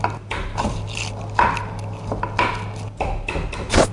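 Kitchen knife slicing a red horn chili on a wooden cutting board: irregular knocks of the blade on the board, with sharper, louder strikes about one and a half seconds in, two and a half seconds in, and near the end.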